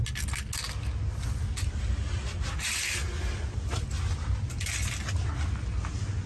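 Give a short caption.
Clicks and scrapes of a small die-cast toy car being handled.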